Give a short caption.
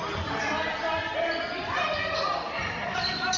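Basketballs dribbling on a hardwood gym floor, with players' voices in a large echoing hall.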